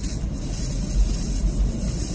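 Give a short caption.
Flexible-neck butane lighter hissing steadily as its flame is held to a candle wick.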